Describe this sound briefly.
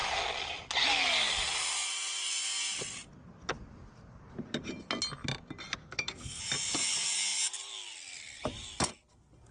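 Power tools running in short separate bursts, a cordless angle grinder among them, with clicks and knocks of parts and hardware being handled in between.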